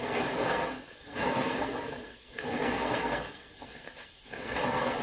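Legacy Titanus toy being rolled back and forth on a table, its wheel-driven mechanism rattling and clicking as the feet move. The sound comes in strokes of about a second each, with short pauses between them.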